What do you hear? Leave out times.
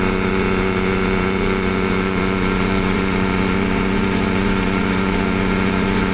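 Kolb Firestar II ultralight's two-stroke engine and pusher propeller running at a steady cruise power setting in flight: an even, unchanging drone.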